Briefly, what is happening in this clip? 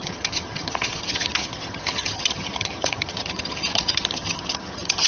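Purple origami paper being folded and creased by hand: soft rustling with many sharp little crackles as creases are pressed and flaps tucked. It comes in busy clusters with a few quieter pauses.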